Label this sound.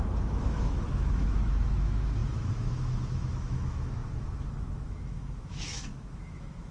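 rumble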